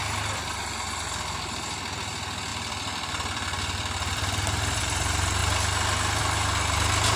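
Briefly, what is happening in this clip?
Swaraj 744 FE tractor's three-cylinder diesel engine running steadily as it pulls a fully loaded sugarcane trolley.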